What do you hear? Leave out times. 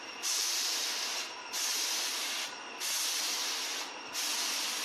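Airless spray gun hissing as it sprays putty.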